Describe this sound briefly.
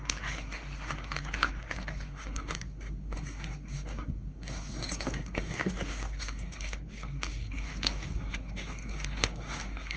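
Folded paper units of an origami kusudama rustling and crinkling as they are handled and slotted together, with many small irregular ticks and taps.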